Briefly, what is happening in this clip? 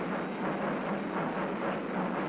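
Union Pacific 9000-class three-cylinder 4-12-2 steam locomotive working a freight train: a steady, loud exhaust and running rumble with a repeating beat, heard on a thin old film soundtrack.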